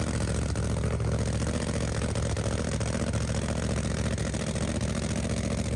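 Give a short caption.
Supercharged V8 Pro Mod drag car engines running loudly.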